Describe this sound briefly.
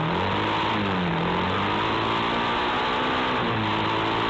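Vehicle engine running while driving on a gravel road, over a loud steady rush of tyre and wind noise.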